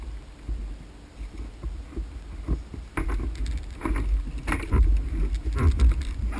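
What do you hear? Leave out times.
Irregular heavy thumps and knocks against a plastic sit-on-top kayak as a large wahoo is handled, lifted and laid back across the angler's lap.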